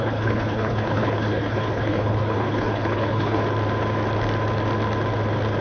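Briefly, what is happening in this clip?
Motorcycle engine running steadily at motorway cruising speed, under heavy wind and road noise.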